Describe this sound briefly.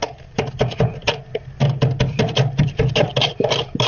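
Close-up crunching of freezer frost being bitten and chewed.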